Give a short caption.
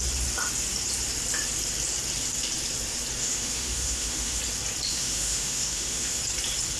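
Oil in a frying pan sizzling steadily as a crumb-coated chicken fillet shallow-fries.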